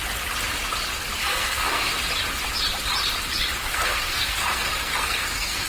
Povoa Das Leiras, Portugal, well - PovoaDasLeirasWell
walk through the village with binaural microphones, from time to time manipulating objects. recorded together with Ginte Zulyte. Elke wearing in ear microphones, Ginte listening through headphones.